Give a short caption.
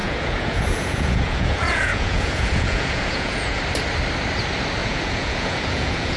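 Wind rumbling on the microphone throughout.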